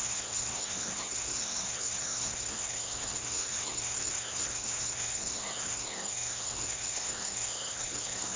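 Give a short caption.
Insects trilling steadily outdoors, a continuous high-pitched drone.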